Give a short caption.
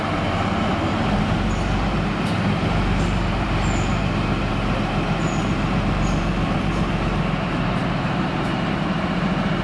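Leopard 2A4 tank's MTU V12 diesel engine running steadily as the tank drives slowly forward on its tracks.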